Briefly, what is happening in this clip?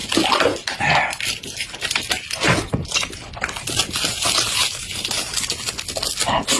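Close-up eating sounds: noodles slurped and chewed off chopsticks, coming in irregular loud slurps and smacks with short gaps between.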